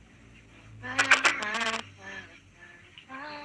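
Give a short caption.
A woman's voice in short, broken phrases.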